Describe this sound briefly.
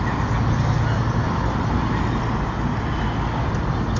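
Street traffic on a busy city boulevard: a continuous rumble of passing cars with louder swells, and indistinct voices.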